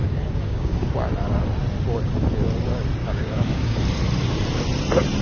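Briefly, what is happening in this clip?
Motorcycle engine running at low speed amid street traffic, its low note shifting up and down as the bike moves.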